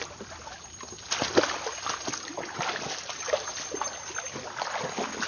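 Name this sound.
wading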